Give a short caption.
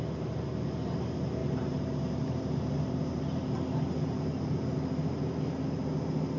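Bus engine and road noise heard inside the coach cabin at highway speed: a steady low drone.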